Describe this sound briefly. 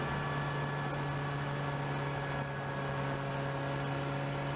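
Open-wheel race car's engine heard from the cockpit under hard acceleration out of a corner.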